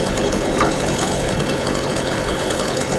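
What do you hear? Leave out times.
A chainsaw running steadily at idle up in the tree.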